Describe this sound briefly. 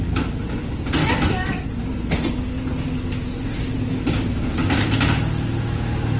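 Interior of a Volvo B290R city bus on the move: a steady engine drone and road rumble.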